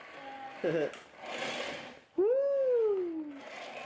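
A young child's voice: a short laugh about a second in, then a loud, drawn-out squeal that rises and then slowly falls in pitch.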